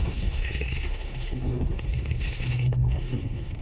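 Spinning reel being cranked while playing a hooked fish, its gears giving a fast whirring tick in a spell about a second in, over a low steady hum.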